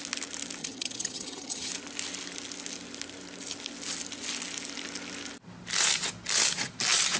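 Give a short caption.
Slime squeezed and kneaded by hand, giving crinkling, crackling pops. Part of it is a foam-bead (floam) slime.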